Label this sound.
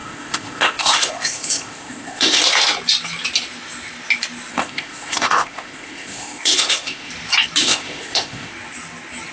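ladle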